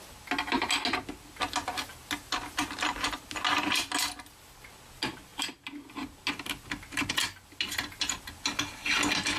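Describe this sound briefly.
Scattered metallic clicks, clinks and short clatters as hold-down clamps, bolts and the wooden workpiece are handled and repositioned on a stopped drill press table, over a faint steady low hum.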